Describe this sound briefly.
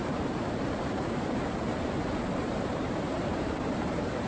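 River rapids rushing steadily over rocks, an unbroken roar of whitewater.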